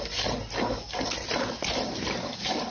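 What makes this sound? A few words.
hand milking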